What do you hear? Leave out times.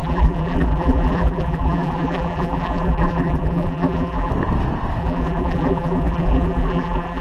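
Wind rushing over a chest-mounted action camera's microphone while riding a bicycle along a road.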